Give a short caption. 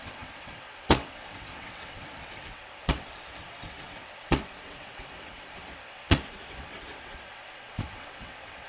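A white hand muller grinding yellow powder in circles on a glass slab.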